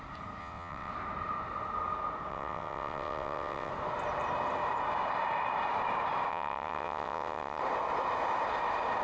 Walking in dried mud. After the floods, a large layer of mud was parched here. It makes some mud platelets. Walking in there makes some special sounds. Some consider it's an asmr sound.